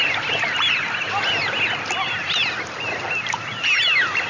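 A flock of Eurasian wigeons calling: many short overlapping whistles, each rising then falling, with a louder cluster of calls about three and a half seconds in.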